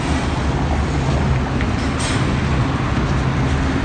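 Diesel engine of a large city bus running close by, a steady low hum, with a brief hiss about two seconds in.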